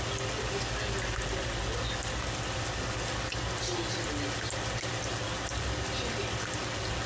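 Three-toed box turtle eating water-softened frozen turtle food: faint, scattered wet clicks and squishes at irregular times over a steady low hum.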